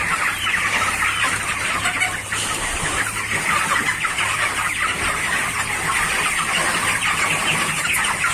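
A large flock of 29-day-old broiler chickens calling all at once, a dense steady chatter of many short, overlapping peeps and clucks.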